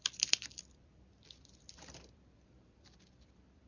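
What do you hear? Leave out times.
Plastic lollipop wrappers being crinkled and torn off by hand, two lollipops in turn.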